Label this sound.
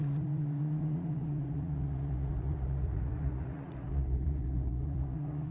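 hum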